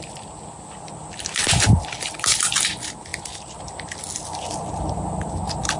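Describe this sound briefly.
Hands squeezing and stretching glossy blue slime, giving sticky pops and crackles at irregular intervals.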